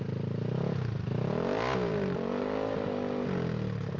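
Old Honda Scoopy scooter's single-cylinder engine, bored up to 130 cc, revved through an open SKR racing exhaust with no dB killer: the note rises and falls in blips, loudest about two seconds in, then settles to a steadier run.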